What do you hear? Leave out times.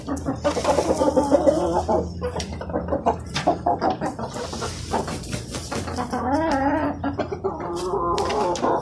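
Several desi aseel chickens, hens and roosters, clucking and calling on and off, with a few short sharp clicks between the calls.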